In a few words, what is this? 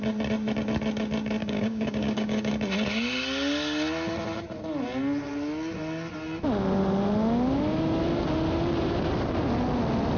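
car engine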